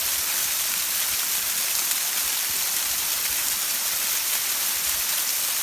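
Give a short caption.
Small mountain-spring waterfall: thin streams of water falling over a mossy rock face and splashing onto rocks and a pool below, a steady, even rushing splash.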